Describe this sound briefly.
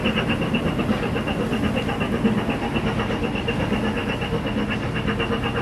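Low, steady engine drone of a departing general cargo ship, fading slowly as the ship moves away.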